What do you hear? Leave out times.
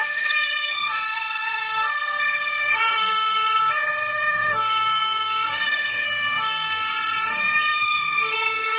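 Fire engine's two-tone siren sounding, alternating steadily between a high and a low note, with a faint low rumble underneath.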